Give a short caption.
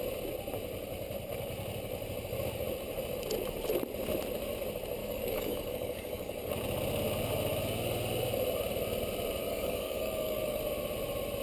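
Suzuki V-Strom 650's 645 cc V-twin engine running as the motorcycle rides along a dirt trail, its note rising and easing with the throttle. A few sharp knocks and rattles from the bike over the bumpy ground.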